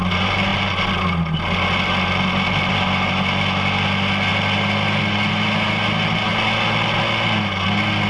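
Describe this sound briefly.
Quarter midget race car engine running at steady high revs at full race speed, heard from on board with wind rushing past.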